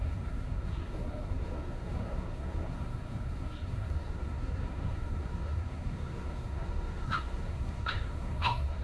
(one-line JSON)
{"title": "Hutoushan Park - walk", "date": "2013-09-11 09:05:00", "description": "walking into the Park, Broadcasting, Dogs barking, Sony PCM D50 + Soundman OKM II", "latitude": "25.00", "longitude": "121.33", "altitude": "127", "timezone": "Asia/Taipei"}